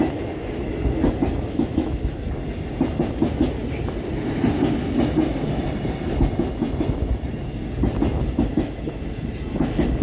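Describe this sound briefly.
Container freight train passing close by: a long run of loaded flat wagons rolling over the rail joints with a steady, rhythmic clickety-clack.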